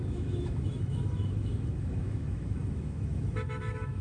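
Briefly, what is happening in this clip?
Steady rumble of street traffic.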